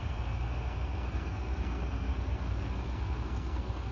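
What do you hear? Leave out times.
Allis-Chalmers 200 tractor's diesel engine running as the tractor drives slowly past: a steady, low engine drone that stays even throughout.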